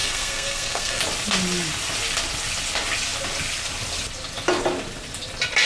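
Chopped onion frying in hot oil in a steel kadai, with a dal tempering of dried red chillies, mustard seeds, cumin and urad dal: a steady sizzle. A spatula stirs it, scraping and clicking against the pan, with one sharper clink about five and a half seconds in.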